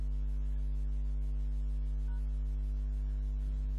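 Steady electrical mains hum, loud and unchanging, with a row of evenly spaced overtones above its deep base tone.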